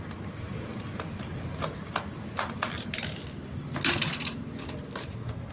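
Small screwdriver clicking and scraping on the screw and plastic battery cover of a remote-control toy tank as the cover is opened: scattered light clicks, loudest about three and a half seconds in, over a steady low background rumble.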